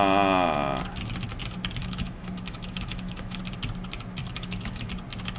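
Rapid typing on a computer keyboard: a dense, continuous run of key clicks lasting several seconds, over a low steady hum.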